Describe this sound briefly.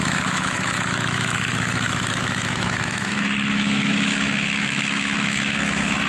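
Vintage biplane piston engines driving propellers as the planes taxi, take off and fly low past. The engine note shifts in pitch several times over a steady propeller drone.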